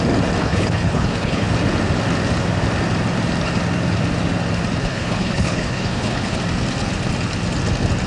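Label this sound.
miniature train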